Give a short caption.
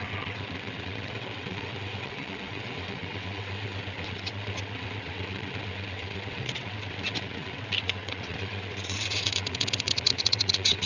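Hands handling a jute-rope craft piece and gold tinsel trim: light scraping and small clicks.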